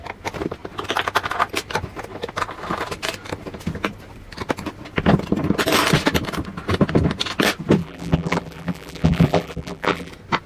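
A milling machine's run cuts off at the very start, followed by scattered, irregular light clicks and knocks of hand work with small metal parts: screws being turned into an aluminium router insert plate with an Allen key, and a plunge router being handled onto it.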